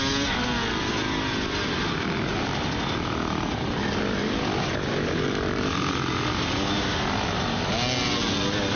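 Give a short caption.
Enduro dirt bike engines running and revving, a loud steady drone with several overlapping rises and falls in pitch.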